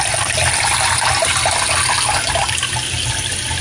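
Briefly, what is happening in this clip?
A creek flowing: a steady babble of running water that swells and eases a little.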